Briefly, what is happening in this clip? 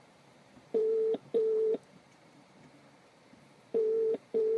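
British telephone ringback tone on a call recording: the outgoing call ringing unanswered at the far end.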